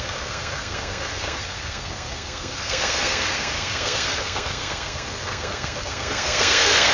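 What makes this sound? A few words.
waves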